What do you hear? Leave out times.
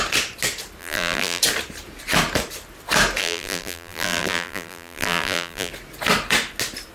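A deck of oracle cards being shuffled by hand.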